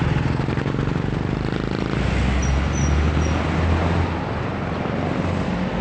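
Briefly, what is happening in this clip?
Road traffic passing close by: cars, a motorcycle tricycle, vans and trucks with their engines running.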